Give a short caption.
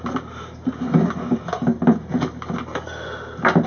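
Irregular plastic clicks, knocks and rattles of a Hudson Handy hand-pump sprayer being handled as it is opened, its pump assembly worked loose from the plastic tank.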